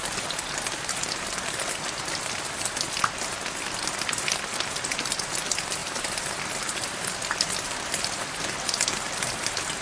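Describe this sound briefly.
Steady rain falling on a puddle and leaves.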